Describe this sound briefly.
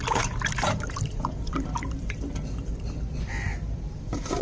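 Vegetables being cut and handled.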